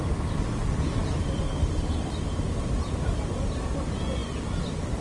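Outdoor ambience: a steady low rumble with a few faint, short, high bird chirps scattered through it.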